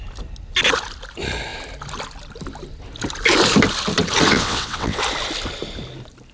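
A northern pike thrashing in a landing net at the boat's side, splashing water in several bursts, the longest and loudest starting about three seconds in.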